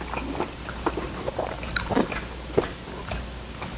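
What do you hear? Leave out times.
Close-up chewing of boiled white whelk meat, with scattered small clicks as a pick and the shells are handled to draw the meat out.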